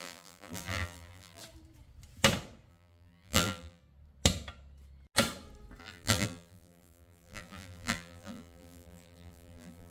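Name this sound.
hammer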